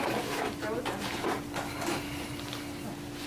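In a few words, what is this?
voices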